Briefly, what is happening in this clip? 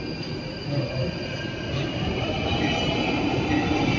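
London Underground Northern line tube train pulling out of the station. Its traction motors whine, rising in pitch as it gathers speed, over the wheels' rumble on the rails.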